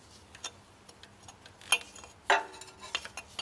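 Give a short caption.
Hard clinks and knocks of parts and tools being handled while the thermostat housing is fitted over a new thermostat in the engine bay.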